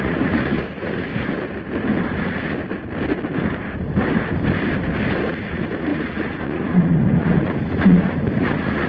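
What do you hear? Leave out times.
Wind rushing over a helmet-mounted camera's microphone as a mountain bike descends a dirt trail at speed, with tyres rolling on dirt and frequent short knocks and clatters from the bike over bumps.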